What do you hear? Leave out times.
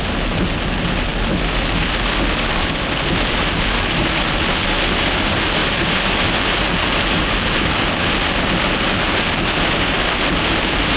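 Heavy thunderstorm rain pelting the car's windshield and roof, heard from inside the moving car, over a steady low rumble.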